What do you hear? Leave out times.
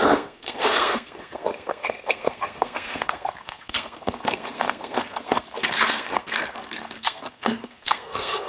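Close-miked eating sounds.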